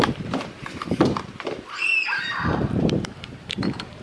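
Footsteps on a wooden deck walkway, about three steps a second, with a brief high, falling call about two seconds in.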